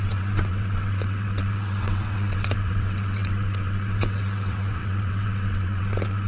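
Scattered small clicks and rustles of fingers handling a small plush toy and its paper tag, the sharpest about a third of half a second in, over a steady low hum.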